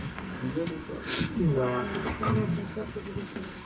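Speech only: a short spell of low, casual talk in a small room, including a brief "da".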